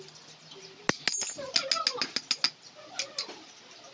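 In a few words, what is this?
hammer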